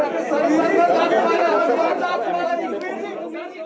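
Many voices talking over one another in a large, reverberant room: general chatter as a press conference breaks up, fading toward the end.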